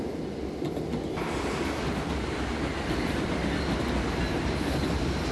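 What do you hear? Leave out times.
New York City subway train of R62A cars in an underground station: one arrives with a steady rumble and faint wheel squeal.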